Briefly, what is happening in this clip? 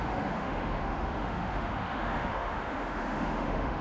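Road traffic noise.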